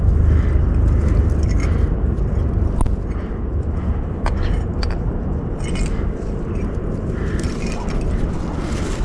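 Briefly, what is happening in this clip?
Climbing rack of cams and carabiners clinking on the harness, with clothing and body scraping against granite as the climber moves up a crack.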